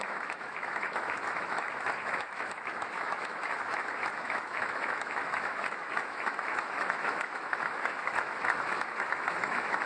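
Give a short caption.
A large audience applauding steadily for about half a minute, a long ovation of many hands clapping.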